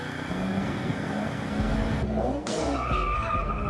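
Race car on a slalom course, its engine revving up and down while its tyres squeal through the turns in the second half.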